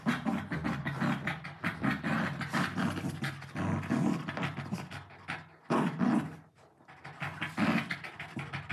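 Dogs play-growling while tugging at a pillow: a rough, pulsing rumble that keeps going, with a sudden louder growl about six seconds in, a short lull just after, and another louder one near the end.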